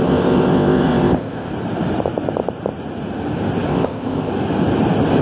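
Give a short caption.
Muddy floodwater rushing and churning in a river in spate, a steady loud noise of fast-moving water.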